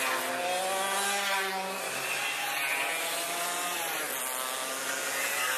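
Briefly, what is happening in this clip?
Classic two-stroke mopeds and small motorcycles riding past one after another. Their engines rev up and drop in pitch as each goes by, in overlapping rising and falling tones.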